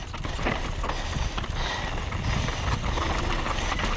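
Downhill mountain bike ridden fast over rocks and dirt: tyres crunching and the bike's chain, frame and suspension rattling with constant small knocks, over a steady low rumble of wind on the microphone.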